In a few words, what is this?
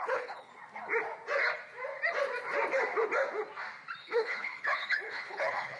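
dog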